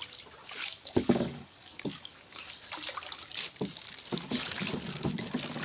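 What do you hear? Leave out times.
Water trickling and sloshing as a wet fishing net holding freshly caught fish is handled.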